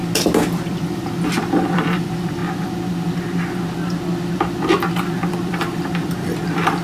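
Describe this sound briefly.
Metal tongs and live Dungeness crab shells clicking and scraping against each other and the plastic bucket as crabs are lifted out, with a few sharp knocks.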